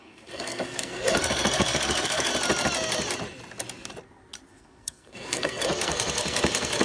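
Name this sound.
sewing machine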